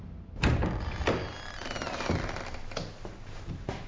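A series of about five dull thuds and knocks, the loudest about half a second in, with a thin falling squeak around two seconds.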